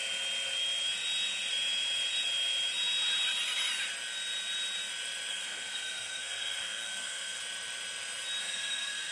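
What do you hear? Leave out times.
Radio-controlled scale John Deere excavator's electric motors whining steadily as the arm and bucket work.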